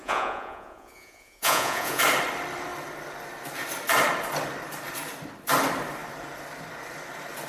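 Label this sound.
impacts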